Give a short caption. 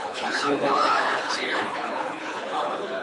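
Chatter of several people talking at once, the murmur of a busy restaurant dining room.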